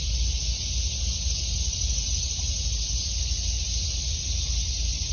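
Steady outdoor ambience: an even high hiss with a low wind rumble on the microphone.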